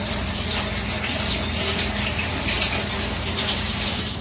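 Kitchen faucet running steadily while hands are rinsed under it, a continuous rush of water that stops shortly before the end.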